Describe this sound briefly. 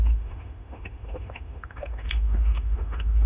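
Close-miked chewing of braised pork: wet, smacking mouth clicks as the food is worked, with a low rumble under it in two stretches.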